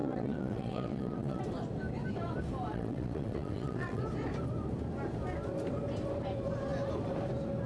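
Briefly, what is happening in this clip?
CP 9500-series diesel railcar running along metre-gauge track, heard from the front cab: a steady engine drone mixed with wheel-on-rail rumble.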